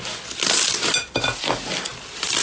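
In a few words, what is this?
slime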